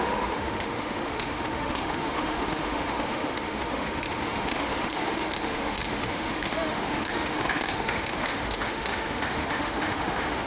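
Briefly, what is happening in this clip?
A pair of British Rail class 37 diesel locomotives running, a steady engine drone under many sharp ticks.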